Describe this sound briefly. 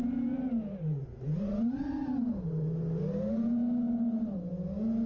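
Brushless motors and propellers of an Armattan Rooster FPV quadcopter whining, heard from its onboard camera. The pitch swoops up and down constantly with the throttle and drops sharply a few times.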